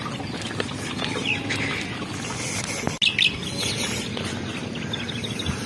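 Birds chirping in short, scattered calls over a low steady background. There is one sharp click a little past halfway, followed by a few brighter chirps.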